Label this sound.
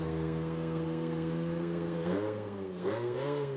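car engine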